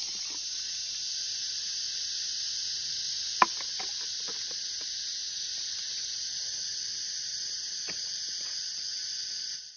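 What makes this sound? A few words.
insects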